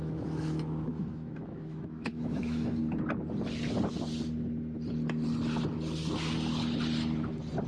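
Fishing boat's engine running steadily under way, with repeated bursts of spray and water slapping against the hull and a few sharp knocks.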